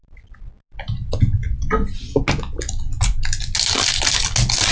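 Foil wrapper of a baseball card pack crinkling and tearing as it is opened by hand, faint crackles at first and loudest over the last second or so.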